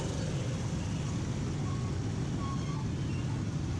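Motorbike riding at street speed among many other bikes: a steady low rumble of engine and wind on a handlebar-mounted microphone, with a few short, faint beeps from the surrounding traffic.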